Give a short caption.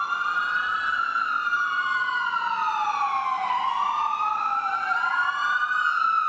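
Emergency vehicle sirens of an ambulance and fire engine on a call.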